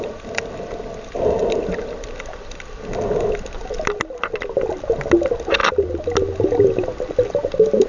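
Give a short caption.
Underwater sound picked up through a camera housing.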